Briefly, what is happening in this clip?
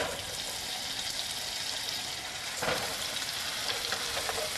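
Beef short ribs searing in very hot olive oil in a frying pan: a steady, loud sizzle and spatter.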